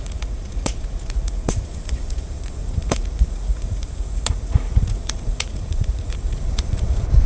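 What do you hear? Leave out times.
Wood fire crackling: irregular sharp pops and snaps over a steady hiss, with a low rumble underneath.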